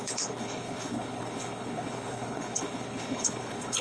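A few faint computer-mouse clicks while browsing web pages: two quick clicks just after the start, then a few fainter ones near the end, in an otherwise quiet room.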